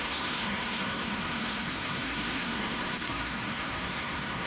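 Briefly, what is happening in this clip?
Pressure washer engine running steadily, with the constant hiss of high-pressure water spraying from a rotary flat surface cleaner pushed across concrete.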